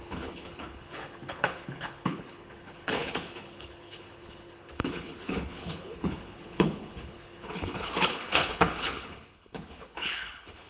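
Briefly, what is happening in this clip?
A taped cardboard box being opened by hand: irregular knocks and handling clicks, with a few longer tearing rips as the packing tape comes away and the flaps are pulled open.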